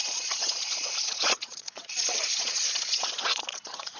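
Water running from a pet drinking fountain's spout and splattering on wet concrete while a dog laps at the stream. A sharp click comes about one and a half seconds in, and the sound drops briefly before the water runs again.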